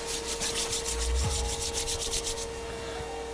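A rapid rhythmic scratching or rasping, about eight strokes a second, lasting some two and a half seconds after a short click, over a steady faint hum.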